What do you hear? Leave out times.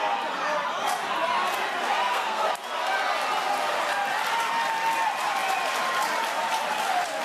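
Crowd of spectators shouting and cheering, many voices overlapping steadily.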